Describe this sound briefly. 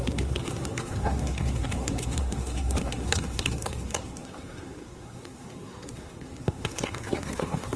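Siamese cat lapping and slurping milk from a small dish.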